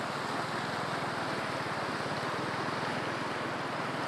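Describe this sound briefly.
Muddy floodwater rushing and churning over a bank in a steady, continuous flow.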